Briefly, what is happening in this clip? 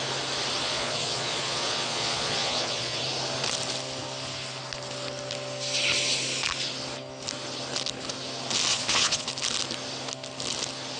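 Vacuum cleaner running steadily with a low hum, its hose tool sucking up crunchy debris such as beads, sequins and dry grit, which rattles and crackles up the tube in irregular bursts.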